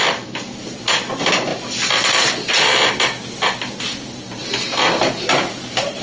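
Paper rustling as magazine pages are handled and turned, in a run of short, uneven bursts.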